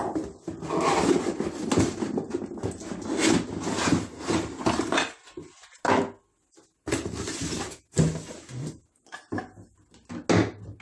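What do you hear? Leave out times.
Cardboard box and packaging rustling and scraping while a circular saw is lifted out of its box and handled, with several sharp knocks.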